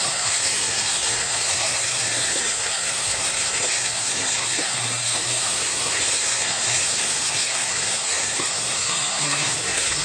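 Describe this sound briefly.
Water from a small cascade spilling down a bank into a pond: a steady splashing rush of running water.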